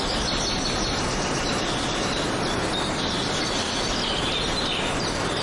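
Steady forest ambience, a low even hiss and rumble, with scattered faint high bird chirps.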